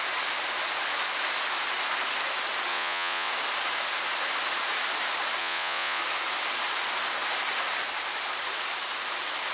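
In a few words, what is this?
hiss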